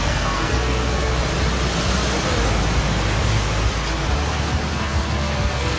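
Steady city street traffic noise: cars and motorbikes passing on a busy road below.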